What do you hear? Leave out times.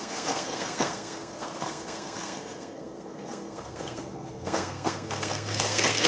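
Brown paper bag rustling and crinkling in irregular bursts as it is handled.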